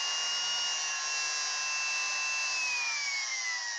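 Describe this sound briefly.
Vacuum cleaner's brushed universal motor, fed straight to its brushes from a variac, running at high speed with a loud whine that climbs and falls in pitch several times as the voltage is turned up and down, its brushes sparking at the commutator.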